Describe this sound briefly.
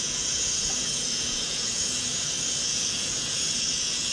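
Takeuchi TB1140 tracked excavator's diesel engine running steadily under working load as its boom and bucket move.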